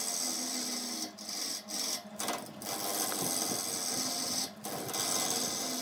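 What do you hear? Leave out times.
Electric power tool running steadily while working wood.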